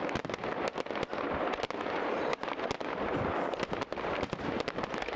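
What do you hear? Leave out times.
Fireworks display: aerial shells bursting and crackling in a dense, unbroken barrage of bangs.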